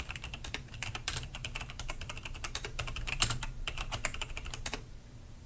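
Typing on a computer keyboard: a quick run of key clicks lasting about five seconds, a short pause, then a few more keystrokes near the end.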